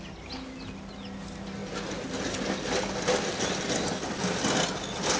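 Wheels of a small hand-pushed cart rattling over a concrete sidewalk, a fast clatter that grows louder about one and a half seconds in.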